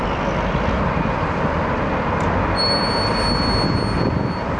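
Diesel bus engines running at a bus station as a single-decker bus pulls across, a steady engine and traffic rumble. A thin high-pitched squeal lasts about two seconds near the middle.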